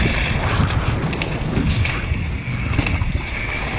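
Wind buffeting an action camera's microphone as a mountain bike descends a dirt trail at speed, tyres rumbling over leaf-covered ground while the chain and frame rattle in short clicks. One sharper knock about three seconds in.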